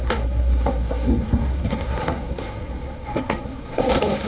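Hands working at the base of a wired jade plant in a clay pot: scattered light clicks and scratchy rustling of soil, wire and pot, with a denser scratch about four seconds in.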